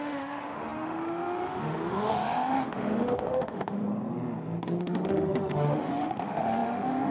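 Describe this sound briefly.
Performance car engines revving hard as cars pull away one after another, the pitch climbing and dropping again and again.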